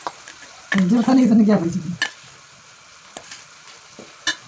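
Steel spoon stirring raw chicken pieces into curd on a stainless steel plate: wet mixing with a few light clinks of the spoon against the metal. A short voice sounds about a second in.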